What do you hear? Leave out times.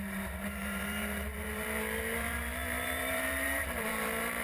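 Chevron B16 sports racing car's engine at racing speed, heard from inside the cockpit. The revs climb and fall sharply again and again as it changes up through the gears, with slower drops as it slows for corners. Wind and road rumble run underneath.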